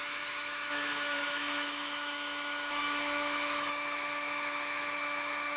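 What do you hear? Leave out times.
HobbyCNC router spindle running at a steady high whine while its bit carves a relief into wood.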